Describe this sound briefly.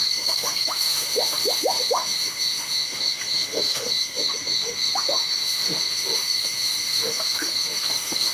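A steady night chorus of high-pitched, rapidly pulsing trills, with short scuffling sounds from puppies jostling on a concrete floor.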